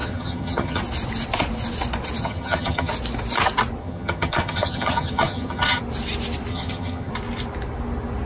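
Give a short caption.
Scattered light clicks and ticks of a precision screwdriver turning a small screw out of a laptop's bottom cover.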